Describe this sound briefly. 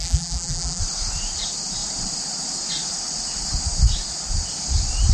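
Steady high-pitched chorus of late-summer insects, such as crickets, running without a break. Irregular low rumbles and thuds come and go under it.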